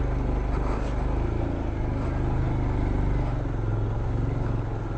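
Royal Enfield Himalayan 411 motorcycle engine running steadily under way, a constant low drone with road and wind noise over it.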